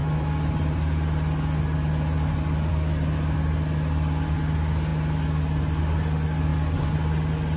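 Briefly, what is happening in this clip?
Motorboat engine running steadily under way while towing an inflatable tube, with a steady rush of water from the wake.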